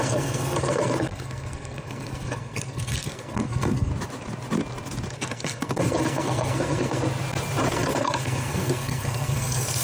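Kitchen cooking sounds: a spatula stirring and scraping mushrooms in a frying pan, then a box grater rasping in short strokes, then a steady sizzle of frying near the end, over a low steady hum.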